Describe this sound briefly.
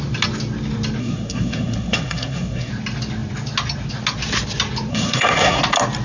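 Antique Girod wall clock's movement ticking steadily.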